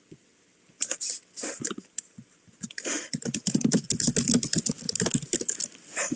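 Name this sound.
computer keyboard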